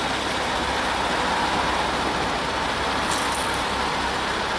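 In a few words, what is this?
car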